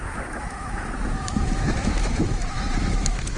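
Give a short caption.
Shimano Steps E8000 e-bike drive unit whining under pedalling, its pitch wavering with cadence.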